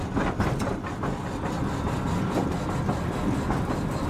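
Inside the cab of a lowered electric mini truck driving over rough ground: steady road and tyre noise with rapid rattling and knocking as the stiffly lowered suspension bounces.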